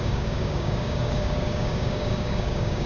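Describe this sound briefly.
Singapore MRT train running at steady speed, heard inside the carriage: a constant low rumble with a faint steady whine over it.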